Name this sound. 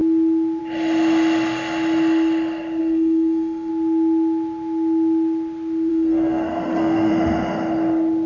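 singing bowl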